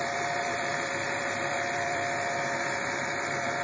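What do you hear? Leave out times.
CNC wood-turning lathe spinning a wooden spindle while its cutter carves a profile into it: a steady machine drone with the hiss of wood being cut.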